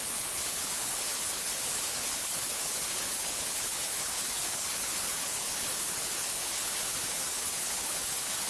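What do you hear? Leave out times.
Loud, steady hiss of static-like noise that cuts in suddenly and cuts off just as suddenly.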